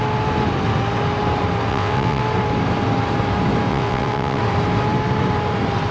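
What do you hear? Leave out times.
County four-wheel-drive tractors running steadily under load while a trailed forage harvester chops grass and blows it into a silage trailer: a dense, even drone.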